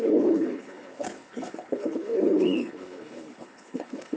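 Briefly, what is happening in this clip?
Pigeon cooing.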